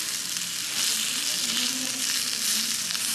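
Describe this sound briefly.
Grilled food sizzling as it fries, a steady, even hiss.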